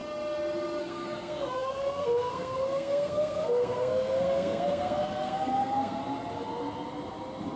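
Southeastern Class 465 Networker electric multiple unit accelerating away, its traction motor whine rising in a series of stepped upward glides over the rumble of the wheels on the rails.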